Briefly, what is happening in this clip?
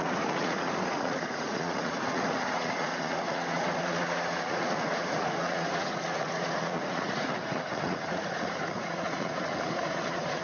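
Bell 206 JetRanger helicopter's turbine and rotor running as it hovers and flies low.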